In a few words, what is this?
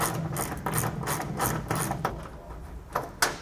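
ratcheting wrench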